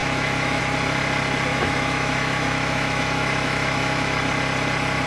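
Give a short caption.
A steady mechanical hum, like an engine idling.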